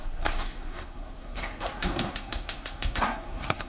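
Gas cooker's spark igniter clicking: a few scattered clicks, then a quick run of about eight sharp clicks, roughly seven a second, for about a second midway.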